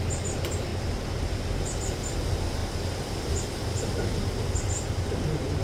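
Outdoor ambience: a low steady rumble under short, very high-pitched chirps that come in small clusters of two or three, every second or so.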